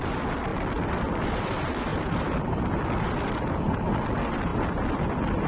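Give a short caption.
Train running through a halt without stopping, heard from on board: the steady noise of the moving train with wind rushing over the microphone.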